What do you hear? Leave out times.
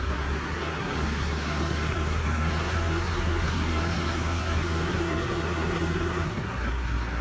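John Deere 310J backhoe loader's diesel engine running under load, its speed rising and falling as the operator works the backhoe arm and loader bucket to push the machine out of deep mud.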